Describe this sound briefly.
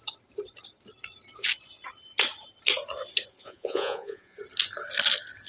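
Close-miked chewing of a mouthful of rice and meat, full of wet mouth clicks and smacks.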